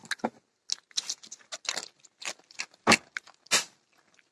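A goat crunching dry snack chips, mixed with the rustle of burlap sacking as it pushes its head through. Irregular crackles and clicks, the loudest a couple of sharp cracks about three and three and a half seconds in.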